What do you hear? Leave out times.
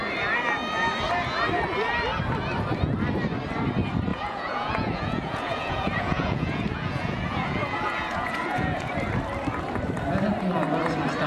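A crowd of students shouting and cheering, many high voices overlapping at once.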